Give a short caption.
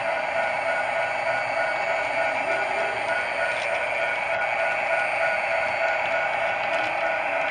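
Model trains running on layout track.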